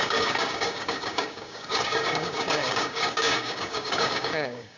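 A spoon scraping and stirring sautéing onion and celery around a stainless steel skillet in quick, repeated strokes, stopping shortly before the end.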